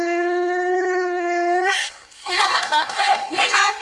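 A young child's voice holding one long, steady 'aah' for about two seconds, then a short pause and a few shorter babbled sounds near the end.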